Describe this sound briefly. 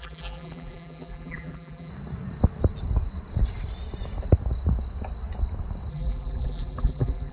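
A steady, high-pitched insect trill, like a cricket's, runs throughout.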